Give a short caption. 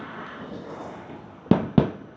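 Aerial fireworks shells bursting: a long string of sharp bangs, about two dozen, each trailing a short echo, irregularly spaced and sometimes in quick pairs or triples.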